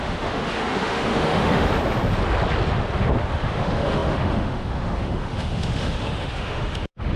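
Sea surf washing ashore with wind buffeting the microphone, a loud, steady rushing with low rumble. The sound cuts out abruptly for a split second near the end.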